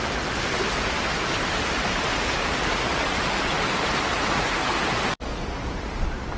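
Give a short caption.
Shallow river water rushing over a low concrete weir and around stepping stones, heard as a steady hiss.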